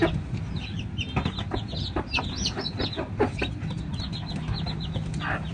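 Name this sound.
chicken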